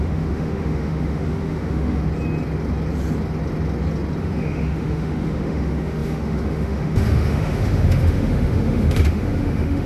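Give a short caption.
Steady engine and road rumble heard from inside a moving bus.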